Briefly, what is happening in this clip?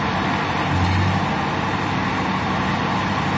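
Diesel engine of an old crawler bulldozer running steadily as it pushes and levels soil.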